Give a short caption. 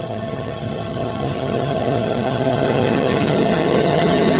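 Electric freight locomotive approaching and passing at speed.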